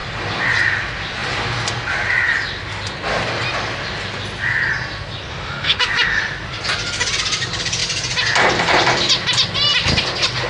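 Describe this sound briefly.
Zebra finches calling.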